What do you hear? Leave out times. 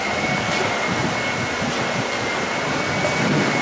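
A steady mechanical hum with a thin, high-pitched whine.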